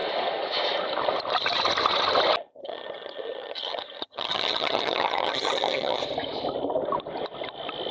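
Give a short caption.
Underwater bubbling and gurgling from a scuba diver's breathing.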